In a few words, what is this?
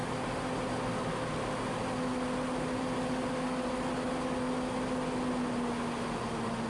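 diesel train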